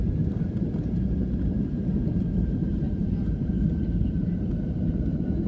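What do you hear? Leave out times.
Cabin sound of a WestJet Boeing 737 on its landing rollout.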